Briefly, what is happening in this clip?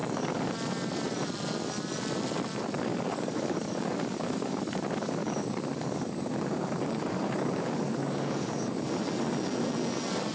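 Hexacopter's electric motors and propellers buzzing steadily in flight, heard close up from the craft itself, the pitch wavering slightly now and then.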